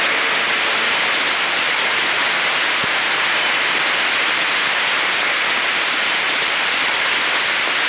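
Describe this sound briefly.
Heavy rain pouring steadily, a dense hiss.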